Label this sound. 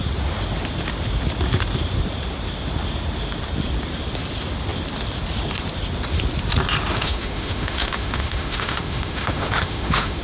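beetle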